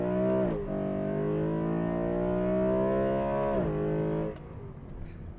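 BMW E93 M3's 4.0-litre V8 accelerating hard with its exhaust valves closed, heard from inside the cabin with the hardtop up. The engine note climbs, drops sharply at an upshift a little under a second in, then climbs again for about three seconds. It drops at a second upshift and falls away after about four and a half seconds.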